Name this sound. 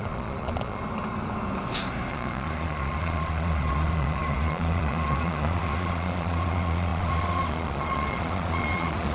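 back-up alarm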